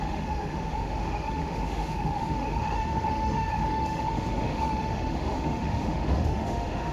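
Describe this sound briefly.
Singapore MRT train running on its track, heard from inside the carriage: a steady rumble with a constant high whine held throughout.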